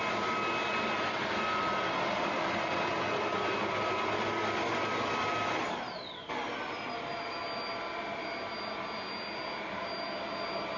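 Eufy S11 Infinity cordless stick vacuum running and sucking up granules from a hard floor: a steady motor whine over rushing air. About five and a half seconds in it dips briefly with a falling whine, then runs on a little quieter.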